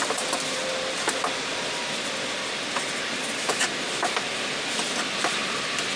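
Scattered light clicks and taps, about a dozen and irregular, from someone painting with a small brush at a board, over a steady hiss. The sharpest tap comes about a second in.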